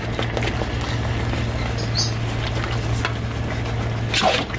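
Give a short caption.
Thick rice-and-palm-jaggery halwa cooking in coconut oil in a pan, bubbling with scattered small pops and ticks over a low steady hum.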